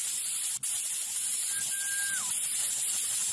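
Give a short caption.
Loud, steady high hiss throughout.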